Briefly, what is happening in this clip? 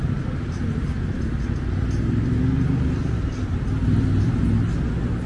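City street traffic.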